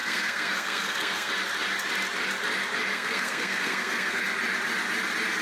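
Model Polar Express train running on its track: a steady mechanical clatter and hum with regular beats about three times a second.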